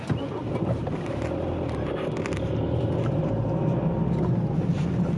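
Car engine and road noise heard from inside the cabin as the car pulls away from a standstill and picks up speed, growing slowly louder.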